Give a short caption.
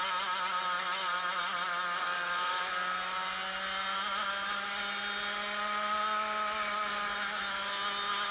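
Two-stroke racing kart engine at full race pace, revs climbing along the straights and falling through the corners.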